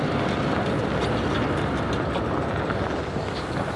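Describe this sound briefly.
Scania R620 truck with a truck-mounted Bruks wood chipper running and chipping branches, its engine note shifting under load.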